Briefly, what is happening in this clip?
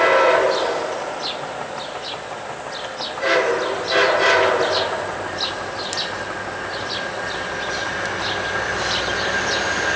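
Multi-note air horn of an approaching train.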